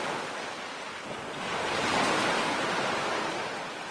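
Ocean surf washing in, a steady rush of water that swells twice, once at the start and again about two seconds in, then eases off near the end.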